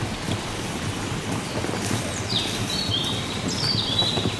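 A songbird singing over a quiet outdoor background hiss. About two seconds in it starts a few high, bright phrases of stepped notes that fall in pitch, and it repeats them near the end.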